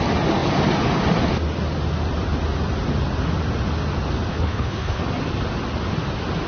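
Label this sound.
river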